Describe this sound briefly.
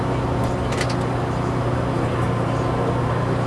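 Steady engine hum and road noise from inside a moving vehicle, with a constant low drone.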